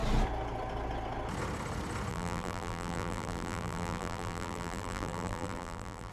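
Tractor engine running steadily, starting abruptly and fading away near the end.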